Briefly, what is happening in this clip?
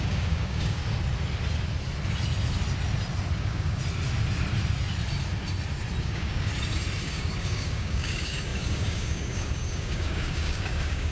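Long freight train passing: a steady low rumble from its eight diesel locomotives as they pull away, with the wheels of loaded steel-coil cars rolling on the rails.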